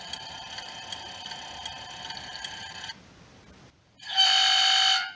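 Sound module in a scale-model Citroën 2CV playing a recorded car engine running steadily through its small loudspeaker. The engine sound cuts off about three seconds in. About a second later the horn sounds once, a loud steady beep lasting about a second.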